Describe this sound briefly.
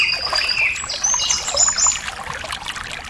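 Outdoor ambience: short, high, trilling calls repeated in clusters over a steady crackling, trickling noise.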